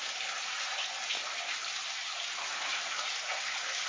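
Meltwater dripping and pattering from a curtain of icicles, over a steady hiss of trickling water.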